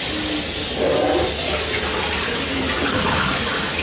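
Kitchen faucet running steadily into the sink while raw chicken drumsticks are rinsed under it.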